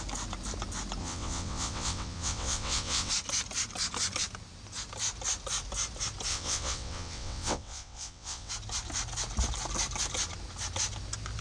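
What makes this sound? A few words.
cloth wiping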